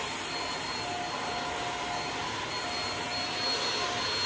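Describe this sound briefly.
Shark Rocket Pet corded vacuum running as a handheld unit with its crevice tool, sucking cat fur off fabric upholstery. The motor gives a steady high whine over a rush of air.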